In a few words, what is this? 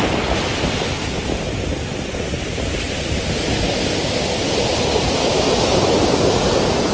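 ocean waves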